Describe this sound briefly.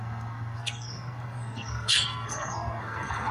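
Small songbirds chirping: short, scattered high chirps and calls throughout.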